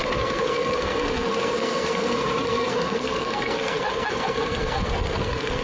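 Model steamboat steam plants running with a steady, even buzz that holds one pitch.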